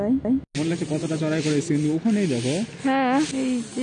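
A voice singing, with long held notes and a strongly wavering note near the end, over a steady rough hiss that sets in after a short cut about a second in.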